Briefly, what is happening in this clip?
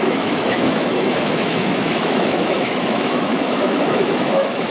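A train at a main-line station.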